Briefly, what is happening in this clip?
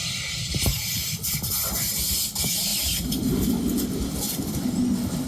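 Tait electric suburban train passing close by, its wheels rumbling and clicking over the rails.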